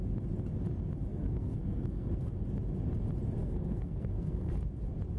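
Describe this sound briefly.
Airbus A320 airliner landing, heard from inside the cabin: a loud steady low rumble of engines and airflow.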